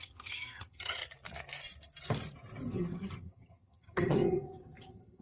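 Dry cat food kibble rattling and clinking against a feeding bowl as it is poured out, with a sharp clank that rings briefly about four seconds in.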